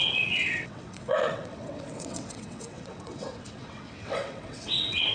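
Thin shell of a boiled quail egg crackling as it is peeled off by hand, in two short bursts about three seconds apart. A high whine that steps down in pitch sounds twice, at the start and near the end.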